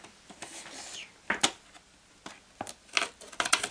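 Cardboard toy box being opened with scissors and handled: scattered sharp clicks and rustles, with a cluster of clicks near the end.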